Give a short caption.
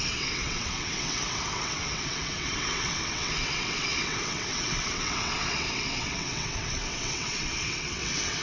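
Jet engines of F/A-18 fighters running on a carrier flight deck: a loud, steady rush with several high whining tones.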